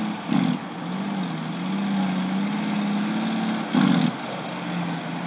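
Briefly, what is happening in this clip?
Diesel engine of a loaded cab-over dump truck running as the truck approaches and passes close by.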